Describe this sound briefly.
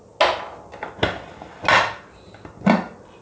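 Aluminium pressure cooker lid being worked open and lifted off: four metallic clanks with a short ring.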